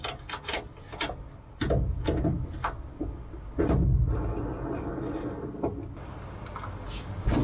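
Clicks and knocks of small bolts, washers and a hand tool against the plywood of a wooden fuselage as bolts are snugged down by hand with low torque. The knocks come in clusters, the loudest about three and a half seconds in and another near the end.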